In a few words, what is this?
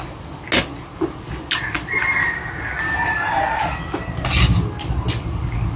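cutlery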